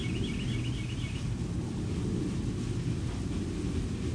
Fayette County, TX, USA - Dawn Ranch
Recorded with a pair of DPA4060s and a Marantz PMD661.
20 December 2015, 05:00